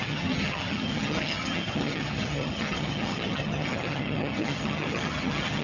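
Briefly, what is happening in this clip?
Passenger train running at moderate speed, heard from an open window of the moving coach.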